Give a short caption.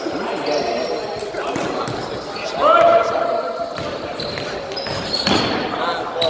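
Basketball game in a large gym hall: the ball bouncing on the hardwood floor among players' shouts and calls, echoing off the walls.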